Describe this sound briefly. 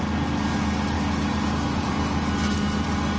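Kubota BX2380 compact tractor's three-cylinder diesel engine running steadily.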